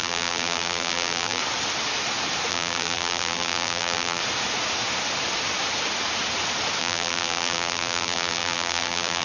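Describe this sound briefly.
Steady rushing water noise at an even level.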